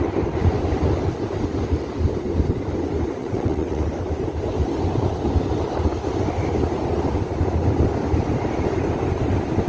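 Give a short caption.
Ocean surf breaking and washing up the beach in a steady rush, with wind buffeting the microphone in gusts.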